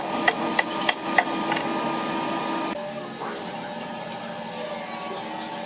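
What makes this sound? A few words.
hammer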